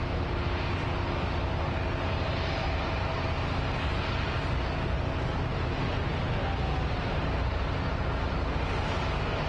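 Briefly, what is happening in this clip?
Airbus A380 airliner's four turbofan engines on landing approach: a steady jet rumble with a faint, even whine running through it.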